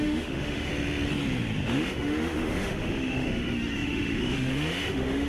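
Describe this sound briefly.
Husqvarna FC350's four-stroke single-cylinder engine, ridden under load.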